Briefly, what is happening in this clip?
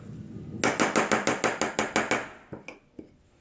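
Kitchen clatter of dishes and a spoon on a wooden table. A sharp knock comes first.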